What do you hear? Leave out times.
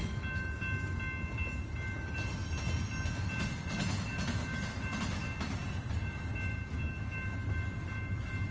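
Double-stack intermodal freight train rolling past close by: a steady rumble of steel wheels on the rails, with a steady high-pitched squeal over it.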